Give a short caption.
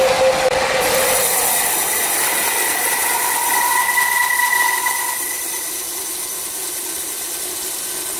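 Large band sawmill running, its blade ripping lengthwise through a thick tree trunk with a steady hiss.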